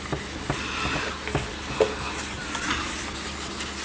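Whiteboard eraser wiping marker off a whiteboard in repeated rubbing strokes, with a few light knocks.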